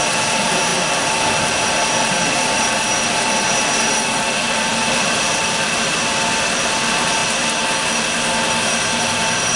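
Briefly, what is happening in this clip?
CNC wire foam-cutting machine running as its wire slowly cuts through a polystyrene foam block: a steady mechanical whine with several held tones over a hiss, even throughout.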